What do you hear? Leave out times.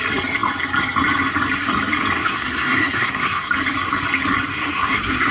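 Water swirling down the drains of a stainless steel double kitchen sink, a steady rushing of draining water.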